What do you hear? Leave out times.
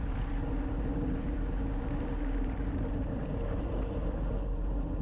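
Steady, loud rush of wind over a handlebar-mounted action camera's microphone on a moving road bicycle.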